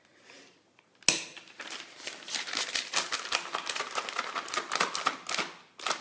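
Disposable plastic piping bag crinkling and rustling as it is handled and squeezed to work buttercream down towards the tip. The crackling starts suddenly about a second in and keeps going, with a short pause near the end.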